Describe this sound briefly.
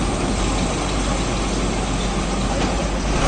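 Heavy vehicle engine running steadily at a constant speed, with a steady hum.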